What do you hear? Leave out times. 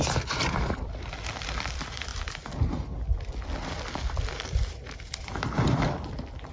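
Hands squeezing and crumbling handfuls of crushed gym chalk blocks (magnesium carbonate) in a tray: soft, crunchy, powdery crushing in separate squeezes, a few louder than the rest.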